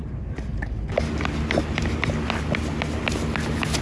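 Quick, brisk footsteps of shoes on an asphalt road, starting about a second in and going at about four steps a second, over faint outdoor background noise.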